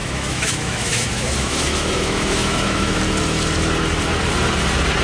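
Road traffic: a motor vehicle's engine running, a steady low rumble growing slowly louder, with a faint whine coming in about two seconds in and a couple of light clicks near the start.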